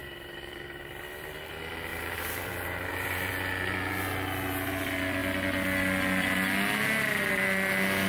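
Paramotor engine and propeller droning in flight, growing steadily louder as the tandem paramotor climbs toward and overhead, its pitch wavering briefly near the end.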